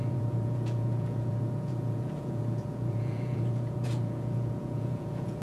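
A steady low hum with faint steady higher tones over it, and two faint clicks, about a second in and about four seconds in.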